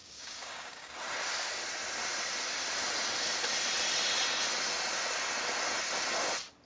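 Aerosol freeze spray hissing in one continuous blast of about six seconds as it chills an aged electrolytic capacitor during an ESR test. It starts softer for about a second, then runs at full strength and cuts off suddenly near the end.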